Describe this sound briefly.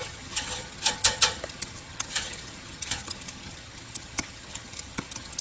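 Wood campfire crackling under a grill grate of cooking meat: irregular sharp pops and snaps.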